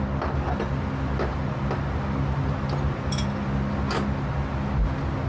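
Irregular light metal clicks and taps from fitting hardware on a steel squat rack's upright and base, about seven in all, over a steady low hum.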